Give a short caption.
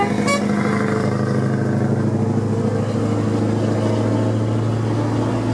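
Scania 164L 480 V8 truck engine pulling steadily at road speed.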